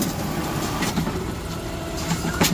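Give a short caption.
Automated side-loader arm and grabber clamp on a garbage truck, cycling on hydraulics while the diesel runs with the PTO engaged. A hydraulic whine shifts up and down in pitch over the engine noise, broken by repeated clanks and knocks as the arm moves, in a test of the arm and clamp.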